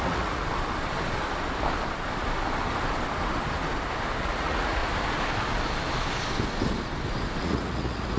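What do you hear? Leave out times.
A car driving, heard from inside: a steady low rumble of engine and tyre noise on the road.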